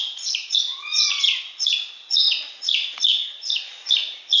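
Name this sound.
chick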